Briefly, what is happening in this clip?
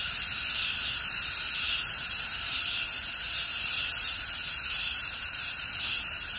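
A steady, high-pitched insect chorus with several layered bands of shrill buzzing, going on without a break.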